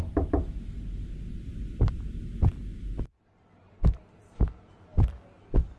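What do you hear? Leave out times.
Knocking.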